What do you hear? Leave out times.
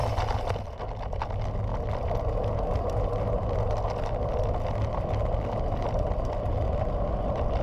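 Mountain bike rolling along a dirt trail, heard from a handlebar-mounted camera: a steady loud rush of tyre and wind noise over a low rumble, with scattered knocks from bumps in the trail.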